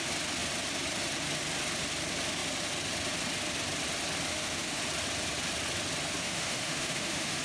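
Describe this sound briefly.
Vibratory finishing machine running steadily, its bowl of pyramid-shaped abrasive media churning and rattling as the media and parts are separated over the separation screen.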